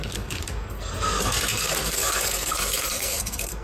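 Coin-change machine paying out smaller coins in exchange for a 2-euro coin: a few clicks, then a rapid clatter of coins falling into the metal return tray for about two and a half seconds.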